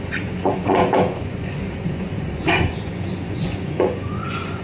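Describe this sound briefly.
Scattered clinks and knocks as a whole aubergine is pressed onto a lit gas burner's metal pan support and handled with a knife.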